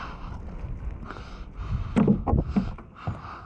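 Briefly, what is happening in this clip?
Full-suspension mountain bike rolling over pavement and onto a narrow plank skinny.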